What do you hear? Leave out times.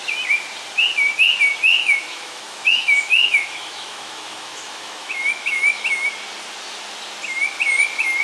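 A wren singing in short rolling phrases.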